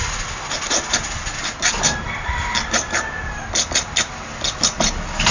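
A rooster crowing, a drawn-out call with a gliding pitch lasting about a second and a half, around the middle. Scattered sharp clicks of handling run throughout, with one louder knock near the end.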